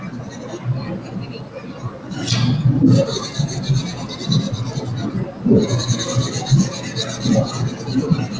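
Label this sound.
marker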